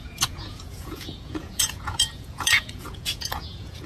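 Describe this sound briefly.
Metal spoon clinking and scraping against a ceramic bowl in scattered sharp clicks.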